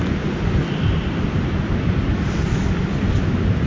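Wind buffeting the microphone: a steady low rumbling noise.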